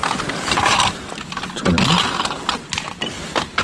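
Bricks and breeze blocks clinking and scraping as a rubble pile is rummaged through by hand for scrap cable, with one sharp click just before three seconds in.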